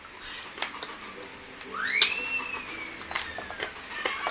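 A single whistle, about two seconds in, that sweeps quickly up and then slides slowly down over about a second and a half. Faint clicks of eating by hand from a plate sound around it.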